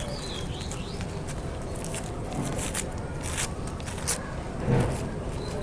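Thin polythene grafting strip crinkling and rustling in short bursts as it is wrapped tightly around a graft joint. A bird chirps faintly near the start.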